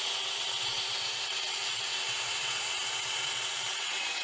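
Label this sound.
mini chainsaw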